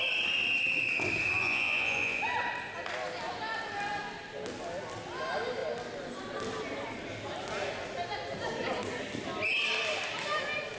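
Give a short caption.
Rubber dodgeballs bouncing and thudding on a hardwood gym floor amid players' voices.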